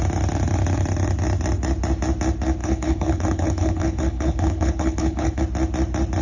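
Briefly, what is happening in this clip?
Mazda RX-7's rotary engine running steadily at low revs with a rapid, even pulse.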